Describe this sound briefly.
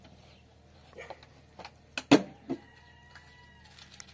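Scattered knocks and clatters, like objects being handled.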